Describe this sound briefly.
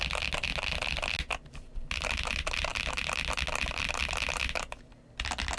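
Fast typing on a GMK67 mechanical keyboard with Milk Princess frankenswitches (MMD Princess 53 g linear stem and spring in a Gateron Milky Red housing) under YQ Dolch Cherry-profile keycaps.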